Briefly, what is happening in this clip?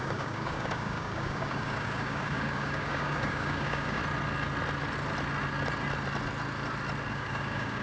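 Motor vehicle's engine and road noise heard from on board while riding.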